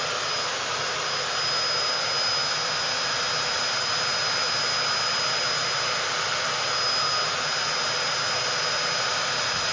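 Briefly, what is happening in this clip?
Cooling fans of a Dell PowerEdge M1000E blade chassis running loud after power-up: a steady jet-engine-like rush with a constant high whine on top.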